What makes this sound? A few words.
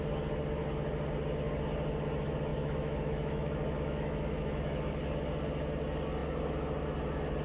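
boat engine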